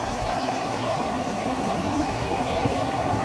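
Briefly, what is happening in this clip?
Steady hum of JR West 521 series electric trains standing at a station platform.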